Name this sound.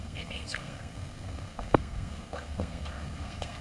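whispering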